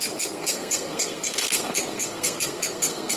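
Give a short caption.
A woodpecker nestling calling from its nest hole.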